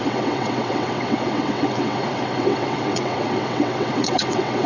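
Steady hiss and hum of a fume extractor's fan running at the soldering bench, with a few faint clicks, two close together near the end.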